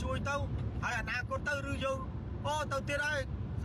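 A man talking inside a car cabin, over a steady low rumble of car noise.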